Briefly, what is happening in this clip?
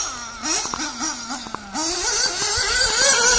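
Radio-controlled off-road cars' motors whining, the pitch rising and falling quickly and over and over as they accelerate and slow around the track, at times with more than one car heard at once.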